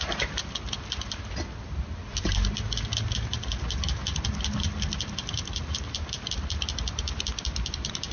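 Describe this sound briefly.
Aerosol can of cleaner being shaken, the mixing ball inside rattling in quick even clicks. Two spells of shaking with a short pause between them.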